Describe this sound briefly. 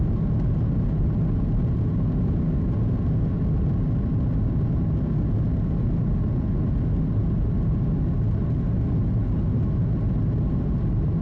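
Steady, loud drone of a Boeing 737's jet engines and rushing airflow heard inside the passenger cabin as the airliner descends toward landing.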